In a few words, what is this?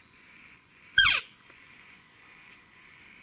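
elk call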